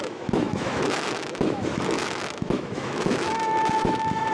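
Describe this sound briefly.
Fireworks display.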